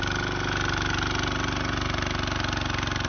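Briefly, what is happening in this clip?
Single-cylinder diesel engine of a two-wheel walking tractor running with a steady, even firing beat.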